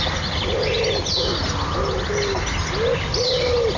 Village Green, Hesket Newmarket, Wigton, UK - Morning birdsong
Recorded on the village green using Lom microphones on a stereo bar.